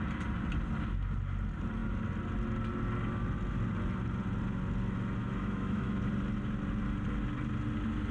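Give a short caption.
Racing hatchback's engine, loud inside the stripped cockpit at race speed, its pitch rising and falling as it is driven hard.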